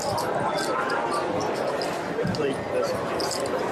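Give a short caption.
Casino table ambience: a steady murmur of background voices, with scattered light clicks and taps as playing cards and clay chips are gathered up and new cards are dealt.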